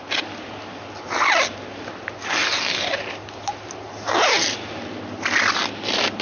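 Tip-up line being pulled out by hand over an ice-fishing hole: about five short zipping swishes, each falling in pitch and about a second apart, two of them louder than the rest.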